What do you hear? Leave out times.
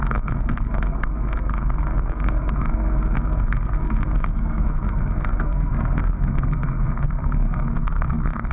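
Honda PC800 Pacific Coast motorcycle's V-twin engine running steadily at cruising speed, with wind rushing over the fairing and the microphone.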